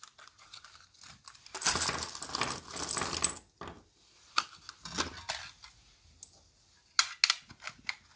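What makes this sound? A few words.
ammunition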